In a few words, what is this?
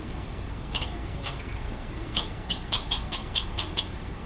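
animal call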